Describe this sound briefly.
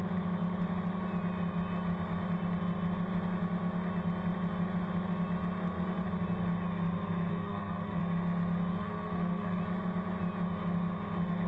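DJI Phantom quadcopter's electric motors and propellers buzzing steadily, heard up close through the GoPro mounted on the drone: a strong low hum with a fainter whine above it, hardly changing.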